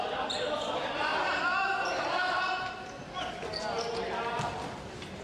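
Basketball game sounds in a large, echoing sports hall: a ball bouncing on the court, players' shoes squeaking on the floor, and players' voices calling out.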